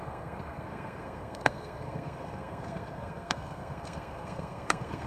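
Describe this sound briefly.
Hoofbeats of two racehorses galloping over a steady rushing background, with three sharp clicks spaced irregularly across it.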